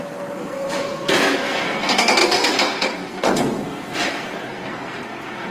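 Suspended coaster train moving through the station: a series of sharp metallic clanks with a rapid ringing clatter about one and a half seconds in, then a couple more single clanks.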